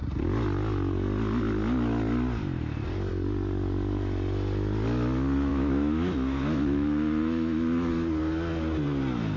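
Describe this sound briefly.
450cc single-cylinder four-stroke motocross bike ridden hard, its engine revs climbing and dropping over and over as the rider accelerates, shifts and backs off through the track's turns.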